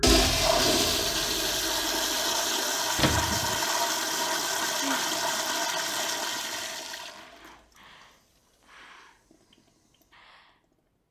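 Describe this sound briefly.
A toilet flushing.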